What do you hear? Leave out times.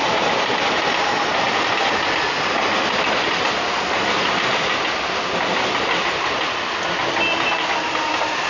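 A train running past on the rails, its wheels clacking steadily over the rail joints.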